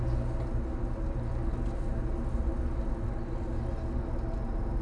Tallinn, Baltijaam terrace poles - Tallinn, Baltijaam terrace poles (recorded w/ kessu karu)
hidden sounds, resonance inside two poles at the edge of a cafe tarrace at Tallinns main train station.
Tallinn, Estonia, 21 April 2011, 13:24